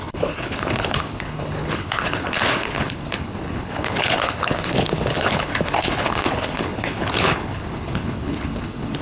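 Plastic zip-top bag crinkling and rustling in irregular crackles as it is handled and filled with a soft filling, the loudest about two seconds in.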